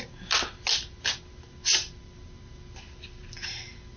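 A tarot deck being shuffled by hand: about five sharp card snaps in the first two seconds, the loudest near two seconds in, then faint card rustling near the end.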